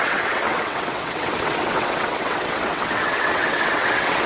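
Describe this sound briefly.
Go-kart running at racing speed.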